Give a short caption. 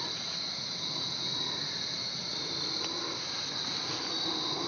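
Crickets chirring steadily in a high, continuous tone.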